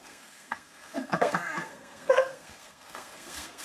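Brief murmured voices and a short laugh over a low rustling hiss in a small tiled room.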